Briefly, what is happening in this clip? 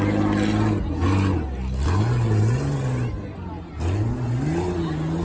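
Jeep Grand Cherokee WJ engines revving hard as the trucks launch and race over dirt jumps.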